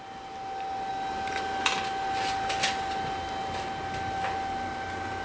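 Steady mechanical hiss with a constant thin whine from running shop machinery, with a few light clicks about one and a half and two and a half seconds in.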